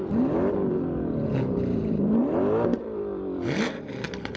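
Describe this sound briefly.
Many Corvette V8 engines revving together, overlapping.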